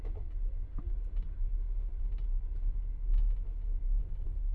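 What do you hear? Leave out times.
Passenger train car rolling at low speed, heard from inside a compartment: a steady low rumble with scattered clicks from wheels and fittings. One sharp knock.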